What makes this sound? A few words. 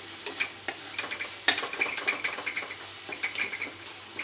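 spatula stirring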